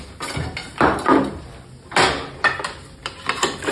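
A few sharp knocks and clatters of wood and tools being handled. The loudest come about a second in and again just past two seconds, with lighter taps after, as the piece of base molding is set down on the table saw's top.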